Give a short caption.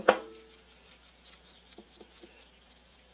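Fine 15-micron abrasive paper rubbed rapidly back and forth inside the bore of a cast iron air-compressor cylinder, cleaning up the wear ridge left where the piston rings stop.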